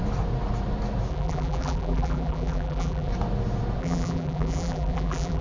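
A pen scratching and scribbling across paper as words are written out and then underlined, in short strokes. A steady low hum runs beneath it.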